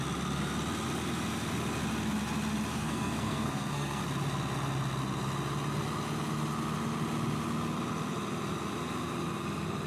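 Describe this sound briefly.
Kubota M6040 tractor's four-cylinder diesel engine running while it pulls a rotary tiller through flooded paddy mud.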